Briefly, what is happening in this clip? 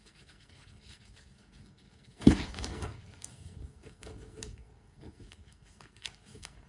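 Cat moving inside a cardboard box: scratching and rubbing against the cardboard as it paws and bites at a feather wand.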